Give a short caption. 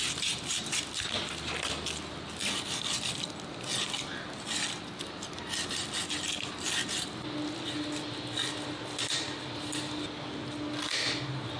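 A knife cutting and scraping through the flesh of a silver carp with a fine crackle.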